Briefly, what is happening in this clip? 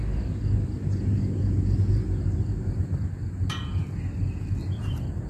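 Steady low rumble of wind on the microphone, with a few faint clicks and knocks scattered through it.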